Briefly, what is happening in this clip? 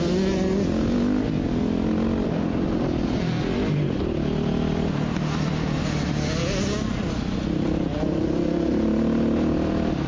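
KTM 250 SX two-stroke motocross bike's engine heard onboard, revving up and falling back over and over as it accelerates, shifts and slows through the corners of the track.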